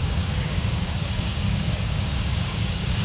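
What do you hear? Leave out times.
Steady low wind rumble on the microphone.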